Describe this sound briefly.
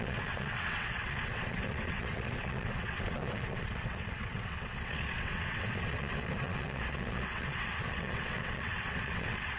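Old farm tractor's engine running steadily under load as it pulls a plow through the field.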